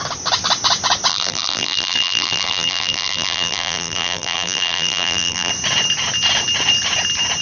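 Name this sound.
waterhen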